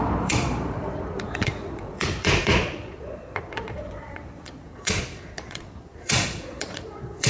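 Sharp metallic clicks and clinks, a quick cluster of three about two and a half seconds in and single ones later: pliers and a kick-start shaft spring knocking against an open motorcycle engine's crankcase as the spring is hooked into place.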